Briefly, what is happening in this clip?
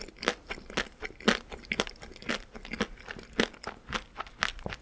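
Close-miked crunching and chewing of a small chocolate-coated ice cream bite, its hard chocolate shell cracking between the teeth.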